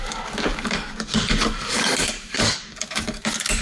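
Screwdriver prying at the plastic-and-metal CD/DVD drive mechanism of a car radio: an irregular run of sharp clicks, taps and short scrapes as parts are worked loose.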